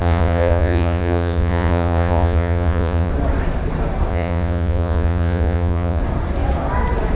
Indianapolis Airport - Indianapolis Departure Lounge
Delayed at Indianapolis Airport.